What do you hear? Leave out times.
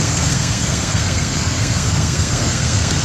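Steady low rumbling background noise with a faint hiss, with no single event standing out.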